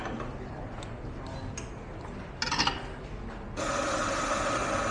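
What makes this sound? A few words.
machine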